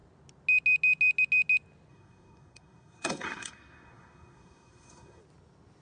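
DT Systems Super Pro remote dummy launcher giving a rapid string of loud, high beeps, then firing with one sharp bang that throws a training dummy for a retriever.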